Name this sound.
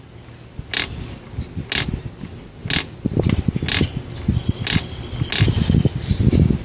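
idle air control valve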